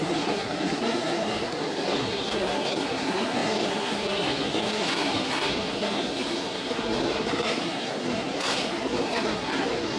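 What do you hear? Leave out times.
Street traffic at a bus and minivan stop: the steady hum of idling and passing bus and van engines, with a few sharp clicks and knocks.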